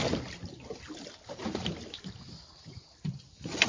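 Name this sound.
fishing line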